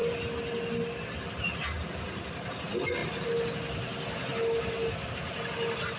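Loaded truck's diesel engine labouring slowly up a steep, narrow climb, with a deep rumble and a steady whining tone that drops out and comes back several times.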